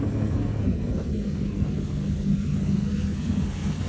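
Small motor craft's engine running steadily at speed, over the constant rush of water and wind.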